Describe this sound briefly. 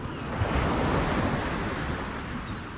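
Underwater water noise.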